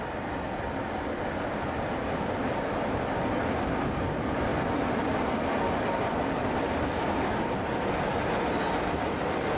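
Class 47 diesel locomotive coming slowly into the platform at the head of a train and drawing past close by. Its engine and wheel noise grow steadily louder as it nears.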